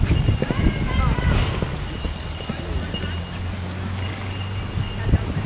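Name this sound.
horse hooves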